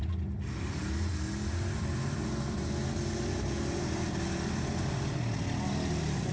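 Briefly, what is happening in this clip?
Several demolition-derby cars' V8 engines revving and running hard at once, the pitch rising and falling.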